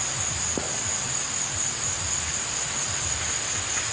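Insects chirping in a steady, high-pitched drone, with a low rumble beneath and a single faint click under a second in.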